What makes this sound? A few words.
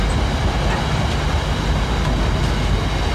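freight train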